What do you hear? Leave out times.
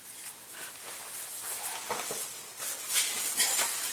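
Used engine oil draining from the 2007 Honda Pilot's oil pan in a thin stream into a drain pan.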